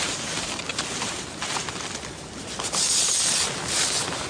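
Tent fabric rustling and crinkling as a tent is pitched, with scattered small clicks and a louder burst of rustling about two and a half seconds in.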